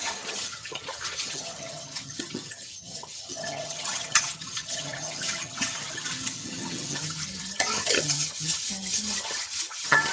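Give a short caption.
Stainless steel utensils clinking and clanking against each other as they are washed and rinsed by hand in a tub of water, with some sloshing water.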